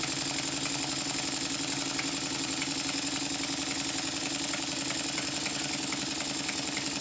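Stuart triple expansion model steam engine running at high speed on compressed air: a fast, even mechanical beat with a steady hiss of air, fading out near the end.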